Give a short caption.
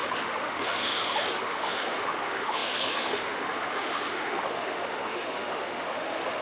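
Steady rush of a stream flowing over a rocky riverbed.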